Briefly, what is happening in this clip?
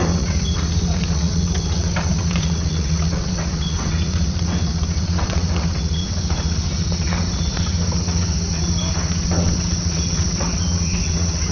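Amazon rainforest insect chorus: a steady, shrill high trill with a fainter repeating chirp beneath it and scattered small clicks.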